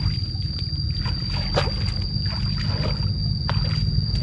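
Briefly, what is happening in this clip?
Shallow muddy water splashing and sloshing in irregular bursts as a person wades through it and gropes in it by hand. A steady high-pitched whine and a low hum run underneath.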